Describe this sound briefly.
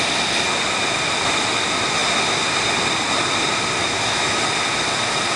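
F-35B Lightning II jet engine (Pratt & Whitney F135 turbofan) running on the ground: a steady rushing noise with a high-pitched turbine whine held on several steady tones.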